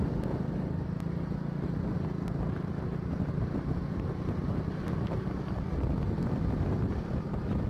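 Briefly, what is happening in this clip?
Motorcycle engine running while riding.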